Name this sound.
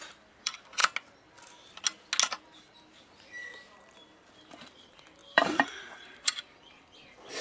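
wrench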